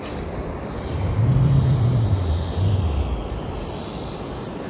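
Open-air beach ambience: a steady rush of wind and distant surf, with a low rumble swelling from about one to three and a half seconds in, like wind buffeting the microphone. The sound cuts in after a split-second silence at the start.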